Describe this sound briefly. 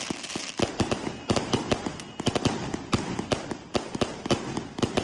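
A 341-shot consumer fireworks cake firing in rapid volleys: dense strings of launch pops and sharp reports with crackle.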